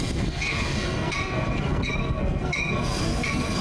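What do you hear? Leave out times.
Metra commuter train of bilevel gallery cars running past on the rails, loud and close.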